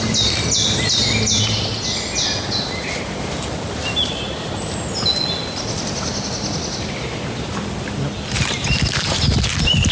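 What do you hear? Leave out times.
Songbirds singing.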